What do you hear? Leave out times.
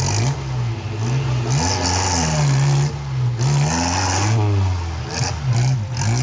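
Engines of small off-road 4x4s straining up a muddy slope, revving up and dropping back again and again.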